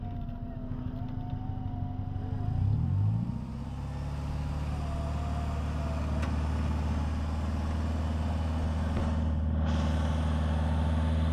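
Small off-road 4x4's engine running, revving up about two and a half to three and a half seconds in and then held at a steady, higher speed.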